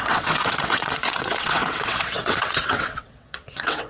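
A white paper packet of dried fruit slices and spices crinkling and rustling as a hand rummages inside it, dense for about three seconds and then dying down to a few small crackles.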